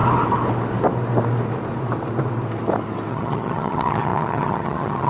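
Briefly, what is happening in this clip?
SEAT León Cupra's turbocharged four-cylinder engine heard from inside the cabin under way.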